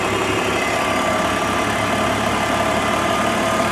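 BMW engine idling steadily while brake cleaner hisses from an aerosol can sprayed into the intake air duct. The cleaner enriches the mixture on purpose, so the lambda sensors read a rich condition.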